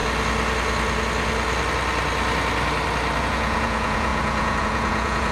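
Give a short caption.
Fire-ground noise: a steady rushing hiss mixed with engine running.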